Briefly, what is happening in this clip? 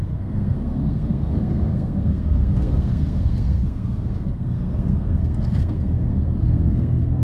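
Steady low rumble of a van's engine and tyres heard from inside the cabin as it drives over a rough, muddy dirt road.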